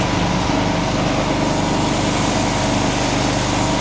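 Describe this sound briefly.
Pressure washer running steadily, with the hiss of its rotary surface cleaner's spinning water jets on concrete.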